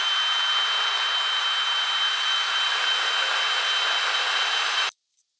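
DeWalt cordless drill running at speed, its bit boring a hanger-bolt hole into the wood through a metal doweling jig's guide, with a steady high whine. It stops suddenly about five seconds in, leaving a few faint clicks.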